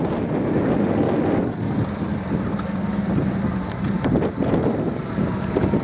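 Classic cars' small four-cylinder engines running at low speed as they drive slowly past: a Nash Metropolitan, then a small Austin saloon passing close, with a steady low engine note.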